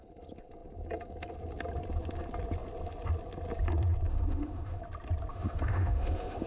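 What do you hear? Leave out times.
Underwater sound: a steady motor drone over a low rumble.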